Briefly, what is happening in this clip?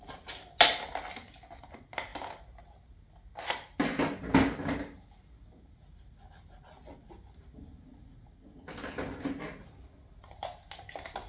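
A cup being cut down to height: a long run of quick, sharp clicks and crackles.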